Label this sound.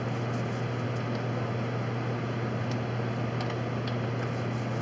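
paint roller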